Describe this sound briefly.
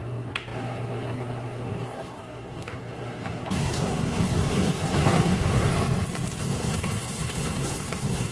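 Food sizzling and frying in a pan. A few light clicks come in a quieter first stretch.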